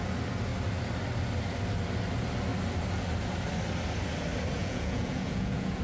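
Steady low mechanical hum of a house's air-conditioning system running, even throughout.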